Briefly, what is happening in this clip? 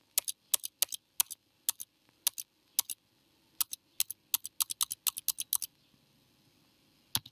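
Computer keyboard keys tapped one at a time, about thirty sharp clicks.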